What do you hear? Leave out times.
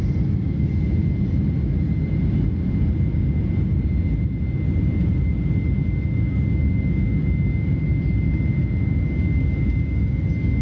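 Jet airliner's turbofan engines at takeoff thrust, heard from inside the cabin during the takeoff roll.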